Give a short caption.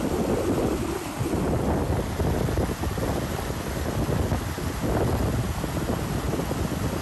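Loud, steady rushing and churning of river white water spilling over a rock ledge, with a deep rumble and a gently surging level.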